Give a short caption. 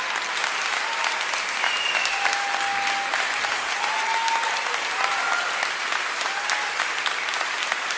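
Concert audience applauding, a dense steady clapping.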